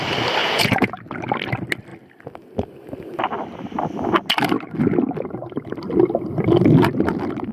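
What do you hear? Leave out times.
Water sloshing and gurgling around a camera dipped in and out of the water, swelling and fading irregularly, with sharp knocks and splashes throughout.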